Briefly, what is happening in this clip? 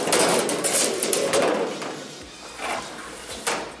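A large aluminium sheet being slid under the rear of a car and shuffled into place, scraping and wobbling.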